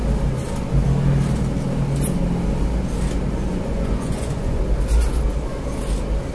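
Large steel tailor's scissors cutting through cotton fabric laid on a concrete floor: the blades close with a crisp snip roughly once a second, over a steady low hum.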